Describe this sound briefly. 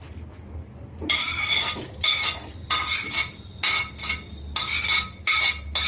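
A steel spoon scraping mango pulp off a ceramic plate and clinking against the plate and a steel mixer jar.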